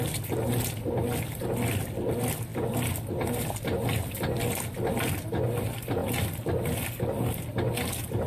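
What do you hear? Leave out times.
Consul 16 kg top-load washing machine agitating, with a rhythmic sloshing of water and suds as the agitator swings back and forth over the motor's steady hum.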